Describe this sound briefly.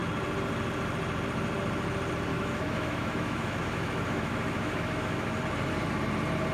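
Diesel engines of heavy earthmoving machinery running steadily.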